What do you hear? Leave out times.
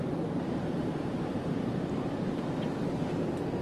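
Steady cabin noise inside an Airbus A380 in flight.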